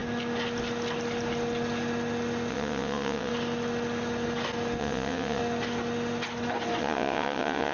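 Fishing boat's engine running steadily, a constant hum, with a few scattered knocks over it.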